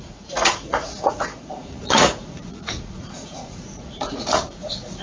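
Light knocks and taps of small sign boards being handled and set down on a table, a handful of separate knocks with the loudest about one and a half seconds in.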